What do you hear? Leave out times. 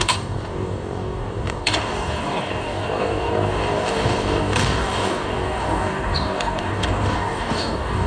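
Automatic gate drives running: the electric operators of a swinging entrance gate and a roller garage door make a faint, steady mechanical hum as the roller door rises.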